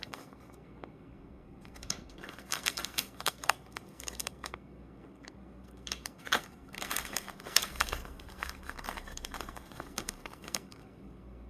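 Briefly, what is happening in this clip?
Small plastic zip bags crinkling as they are handled and shuffled, in irregular bursts with short pauses between.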